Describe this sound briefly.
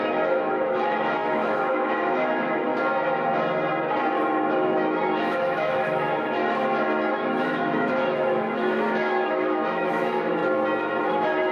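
Several church bells ringing together, their strikes overlapping in an irregular, continuous peal over a dense hum of ringing tones.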